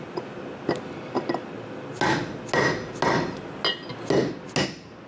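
Hammer striking a steel bearing driver seated in a front wheel hub, driving a new bearing race into the hub. A few light taps, then heavy strikes about two a second from about two seconds in.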